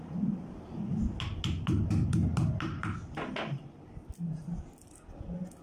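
A quick run of about ten sharp clicks and knocks with dull thuds, hard pieces of roasted coconut and a stone mortar being knocked and handled, followed by a few faint ticks.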